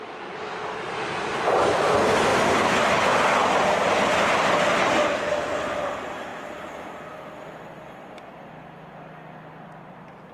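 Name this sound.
train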